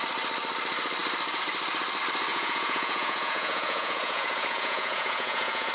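7 HP Thornado single-cylinder four-stroke kart engine running steadily with rapid, even firing pulses, fitted with its stock muffler and air box and running quite quietly.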